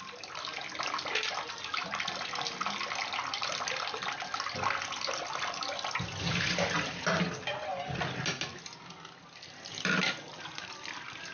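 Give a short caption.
Tap water running into a steel bowl in a stainless-steel sink while small dried fish are rubbed and rinsed by hand, with a few sharp knocks. This is the repeated rinsing of the dried fish to wash them clean.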